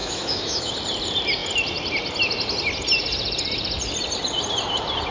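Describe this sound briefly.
Several small songbirds singing and calling over one another in short, repeated trills and chirps.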